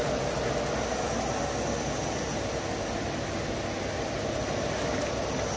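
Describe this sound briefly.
COPLAS 55 mm blown film extrusion machine running: steady, even machine noise with a faint high-pitched whine.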